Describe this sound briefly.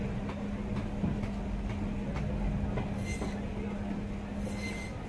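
Band saw running with a steady hum while it cuts pangas fish into chunks.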